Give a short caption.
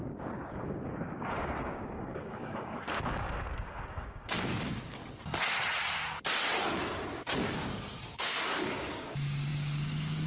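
Artillery firing.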